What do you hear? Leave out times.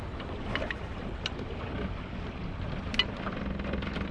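Small fishing boat's engine running under way.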